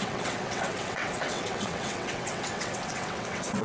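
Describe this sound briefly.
Irregular small clicks, taps and scrapes of a hand tool and plastic parts on a STIHL chainsaw as it is cleaned by hand.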